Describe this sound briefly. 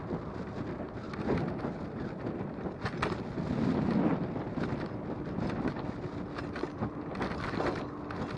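Wind buffeting the microphone and road rumble from a moving Superpedestrian electric scooter, with repeated knocks and thumps from bumps in the road surface. The noise comes in uneven surges, loudest a little before the two-thirds point.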